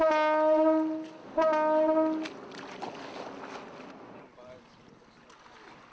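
A boat horn gives two long blasts, each about a second long, the second following right after the first.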